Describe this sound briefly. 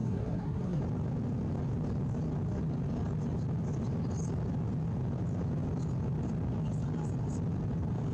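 Steady cabin noise of an Airbus A350 in flight: an even, loud rush of air and engine drone, heaviest low down, with a few faint high ticks now and then.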